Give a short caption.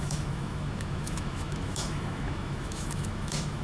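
Sleeved trading cards being handled and flipped through one by one.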